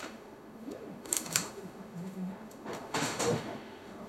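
Handling noise of small items such as plastic pens: light clicks and rustles, with sharper clicks about one and a half seconds in and again around three seconds in.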